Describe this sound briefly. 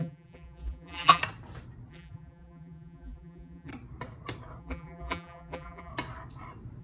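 A quick run of light taps.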